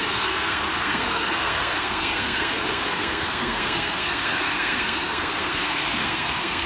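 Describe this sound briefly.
LMS Royal Scot class steam locomotive No. 46100, standing and blowing off steam in a steady loud hiss.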